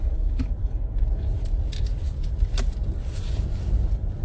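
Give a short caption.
Car driving on a snow-covered road, heard from inside the cabin: a steady low rumble of tyres and engine, with scattered light clicks and rattles.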